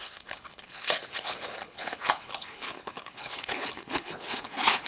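Small cardboard box being opened by hand: an irregular run of rustling, scraping and crinkling as the flaps and an inner sleeve are worked loose.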